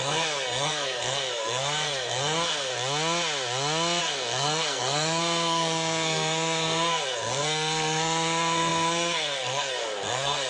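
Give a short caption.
Stihl MS382 two-stroke chainsaw ripping a gmelina (white teak) log lengthwise under load.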